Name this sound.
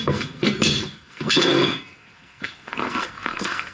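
impact driver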